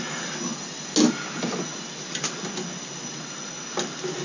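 Tool-handling clicks while soldering a copper pipe joint: one sharp click about a second in, then a couple of fainter ticks.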